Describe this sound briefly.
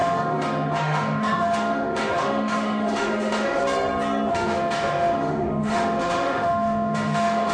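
Repique of several church bells rung together by hand, the clappers of a large bell and smaller bells pulled by rope and struck in a fast, overlapping rhythm, the big bell's low tones ringing on underneath.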